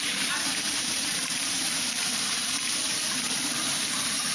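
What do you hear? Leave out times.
LEGO Great Ball Contraption modules running together: many small plastic balls rolling and tumbling through Technic lifts and conveyors driven by small electric motors, blending into a steady rushing clatter.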